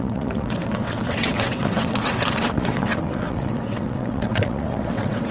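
Paper wrapping crinkling as a piston ring is packed back into its sleeve and cardboard box, with a few light clicks and taps as the small boxes are handled and set down.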